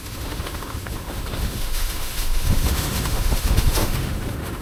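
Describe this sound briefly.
Mountain bike rolling over a rough dirt trail.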